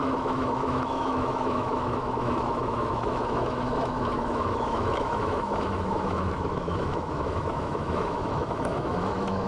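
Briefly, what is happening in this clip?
Solar E-Clipse electric motorbike on the move: a motor whine that slowly falls and rises in pitch with speed, over steady road and wind noise.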